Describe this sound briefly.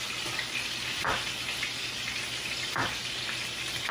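Chef's knife dicing jalapeño peppers on a wooden cutting board.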